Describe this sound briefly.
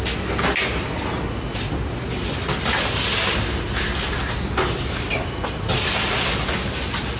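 Roti canai dough being handled and folded on a steel counter, with a few sharp knocks.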